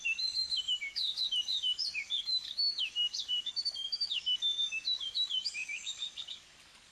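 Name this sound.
songbird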